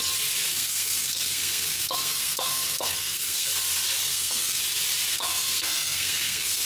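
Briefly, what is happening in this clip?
Eggplant, onion and bean sprouts sizzling steadily as they are stir-fried in a hot wok. A metal ladle scrapes and clanks against the wok in irregular clusters of ringing strikes, several times over.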